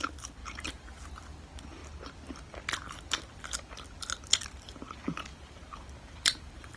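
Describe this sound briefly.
Close-miked chewing and crunching of fast food.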